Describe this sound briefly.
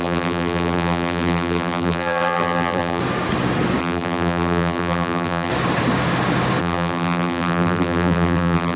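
Passenger train running at speed with a steady rumble of wheels on rail.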